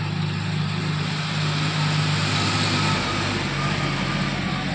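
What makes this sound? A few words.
vehicle engine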